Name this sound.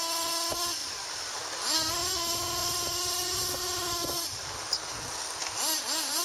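RC car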